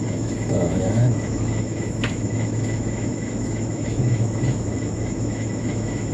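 Crickets chirring steadily in a constant high-pitched drone over a low steady hum, with one faint click about two seconds in.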